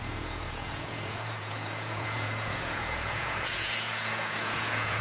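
Motor vehicle engine running with a steady low hum; about three and a half seconds in, a louder hiss rises and builds.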